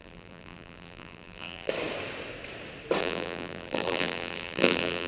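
A tennis ball bounced on an indoor hard court four times, about a second apart and starting about one and a half seconds in, as the player at the baseline readies his serve. Each bounce echoes in the large hall.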